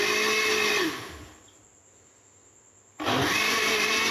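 Dawlance electric blender motor running as it churns cream and water into butter. About a second in it is switched off and winds down to near silence, then starts again abruptly about three seconds in and runs steadily.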